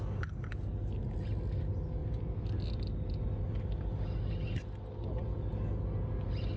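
Steady low drone of a charter fishing boat's engine running, with faint light ticks from a spinning reel being cranked.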